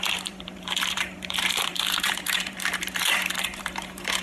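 A small crinkly plastic wrapper being crinkled and pulled open by hand in short, irregular crackles, with one sharper, louder crackle about three seconds in.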